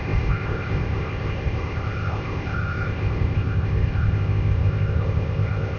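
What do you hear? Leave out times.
Steady engine drone of road traffic and road-work machinery, with cars and trucks passing on the road.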